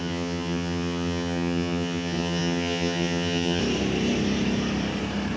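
A distant engine drone over outdoor background noise, swelling a little toward the middle and easing off near the end.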